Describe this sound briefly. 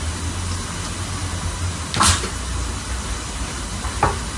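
A handful of short, sharp taps and knocks on window glass, about five, two of them louder, over a steady low rumble.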